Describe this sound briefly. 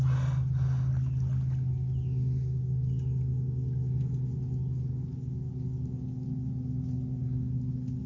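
A steady, low motor hum holding one pitch, with a few sharp clicks.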